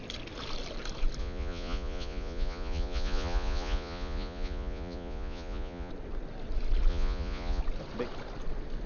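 Steady rushing of water below a river spillway, with a low rumble underneath.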